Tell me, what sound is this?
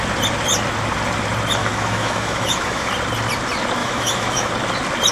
Sonidos de la Naturaleza
Sonidos de aves cantando